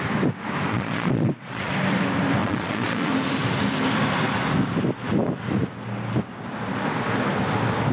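Outdoor wind blowing across the microphone, with a steady low hum underneath and a few short gusty thumps.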